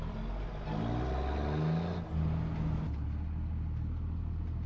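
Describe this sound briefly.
John Deere 7710 tractor's six-cylinder diesel engine running, heard from inside the cab.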